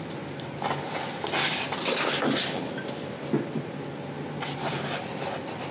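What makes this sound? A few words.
book page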